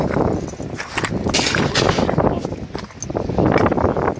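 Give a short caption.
Gusty wind buffeting the microphone in uneven surges, with crunching from footsteps on loose stones and rubble.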